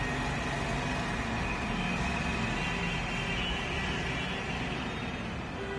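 Steady roadside traffic rumble from passing vehicles, mixed with the hiss of pua pitha batter frying in a wok of hot oil.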